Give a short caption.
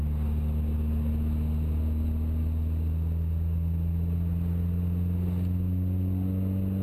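Chevy Cobalt's Ecotec 2.2 L four-cylinder with a Corsa cat-back exhaust, heard from inside the cabin while driving.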